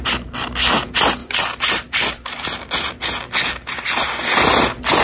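Aerosol contact cleaner sprayed through an extension straw into an open slide fader in a rapid series of short hisses, about three to four a second, with a longer hiss near the end, blowing dirt out of the fader.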